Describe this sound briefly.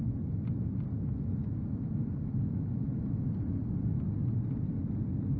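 Cabin noise inside an Airbus A330-200 landing: a steady low rumble of engines and airflow through touchdown and the roll along the runway, with the ground spoilers raised.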